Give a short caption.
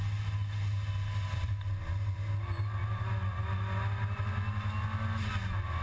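Supercharged Mk II Volkswagen Golf GTI's G60 four-cylinder engine heard from inside the cabin under race driving, loud, its pitch repeatedly climbing and dropping as it is revved up and eased off, over a steady low drone.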